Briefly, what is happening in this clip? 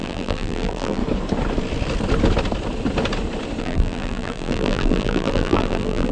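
Electric mountain bike ridden over a rough trail: continuous tyre noise on stones with the bike rattling over bumps, and wind on the microphone.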